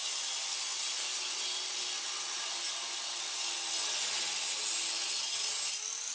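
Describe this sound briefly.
Electric angle grinder spinning freely.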